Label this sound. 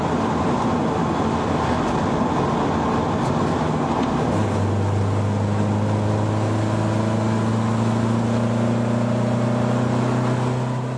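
car engine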